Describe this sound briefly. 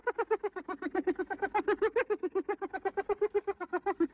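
Spotted hyena giggling.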